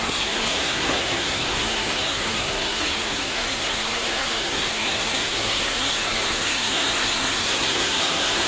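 Kaveri River waterfall: heavy water pouring over and between rocks in a steady, even rush.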